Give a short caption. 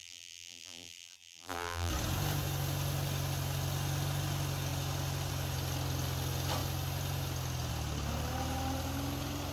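Two sharp clicks.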